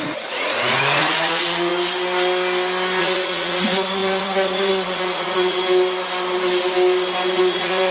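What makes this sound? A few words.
orbital sander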